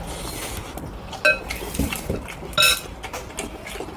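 Dishes clinking at a table during a meal: two sharp, ringing clinks, about one and a half seconds in and again just before three seconds, with faint small clicks between.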